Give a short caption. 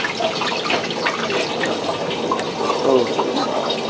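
Water rushing and gurgling through an RV's plastic supply lines after a valve is opened, a steady rush with small irregular crackles as the system fills.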